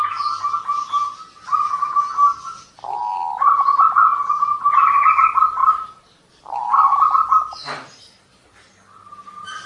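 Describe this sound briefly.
Zebra dove (perkutut) singing.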